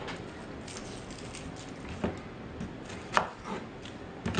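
Knife cutting a red onion on a wooden chopping board: a few sharp knocks of the blade on the board, the loudest near the end, after faint rustling of the onion's skin being peeled.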